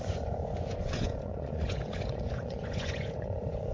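A steady, even background hiss, with soft light rustling as a caught mullet is handled and put into a small mesh keep net.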